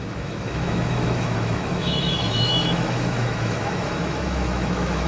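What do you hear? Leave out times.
Motor vehicle engine in the background.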